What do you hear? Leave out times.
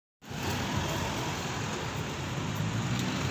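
Street traffic noise: vehicle engines and tyres running steadily on a busy road.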